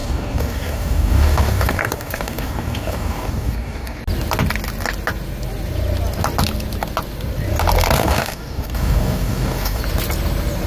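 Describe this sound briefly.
A car tyre rolling slowly over food and crushing it: watermelon halves, a carrot and a tomato. It gives a string of sharp cracks and snaps with wet squishing, over a low steady car rumble.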